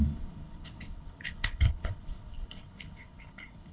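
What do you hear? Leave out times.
Scattered small clicks and taps of a precision screwdriver and tiny screws against an opened smartphone's internal frame.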